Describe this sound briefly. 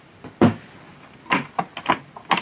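Irregular clicks and taps of fingers handling a CPU water block and its mounting hardware on a motherboard.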